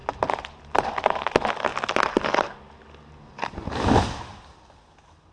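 Felled pine trunk's hinge wood cracking and tearing in a rapid, irregular string of sharp cracks as the tree goes over, then the trunk crashing heavily to the ground about three and a half seconds in.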